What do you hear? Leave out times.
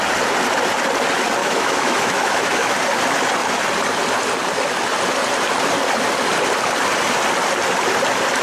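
Shallow forest stream running over stones: a steady rush of water.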